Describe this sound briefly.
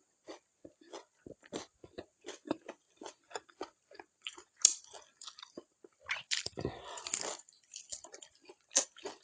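A person chewing and biting food close to the microphone: irregular crunches, bites and mouth clicks, with a few longer, louder bursts along the way.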